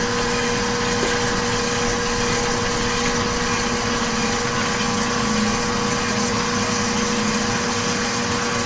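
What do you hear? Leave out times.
Steady two-tone mechanical hum of kitchen machinery running.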